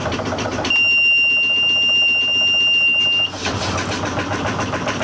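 Boat engine running with an even rhythmic clatter while the helm panel's buzzer sounds one steady high beep, starting about half a second in and lasting about two and a half seconds.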